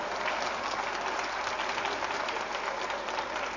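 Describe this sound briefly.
Theatre audience applauding after a joke, many hands clapping together.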